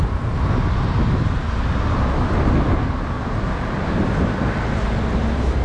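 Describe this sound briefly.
City street traffic: cars and other motor vehicles passing with steady engine and tyre noise.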